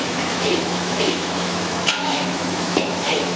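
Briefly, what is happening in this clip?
Long metal ladles scraping and stirring in a wok of mutton frying in masala.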